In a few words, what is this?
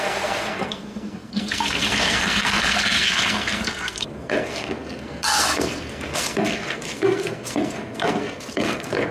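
water tap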